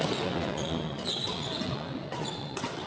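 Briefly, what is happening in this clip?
Badminton rackets striking shuttlecocks in sharp, irregular cracks from the courts, with several brief high squeaks of court shoes on the wooden gym floor, over the steady din of a large sports hall.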